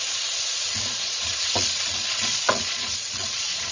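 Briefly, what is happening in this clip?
Oil sizzling steadily in a clay pot over a wood fire.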